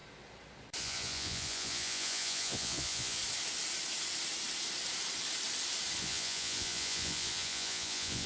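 Water gushing from a pipe outlet and splashing down into a membrane bioreactor tank: a loud, steady rush that starts abruptly about a second in. There are a few louder low thumps near the end.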